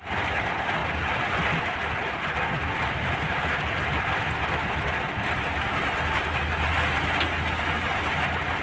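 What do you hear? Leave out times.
Steady cabin noise of a vehicle driving through heavy rain: a low engine hum under a broad hiss of rain and wet road.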